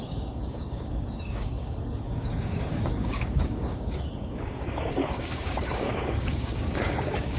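A hooked bass splashing and thrashing at the water's surface in irregular bursts through the second half, with a sharper splash near the end. A steady high buzz of crickets runs underneath, and a single low thump comes about three seconds in.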